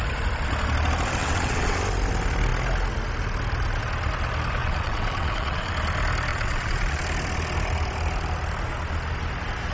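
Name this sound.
tractor engine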